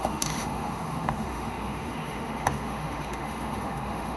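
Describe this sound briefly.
Chopsticks stirring and pushing noodles and vegetables down into hot pot broth: soft wet squishing, with a few light clicks scattered through.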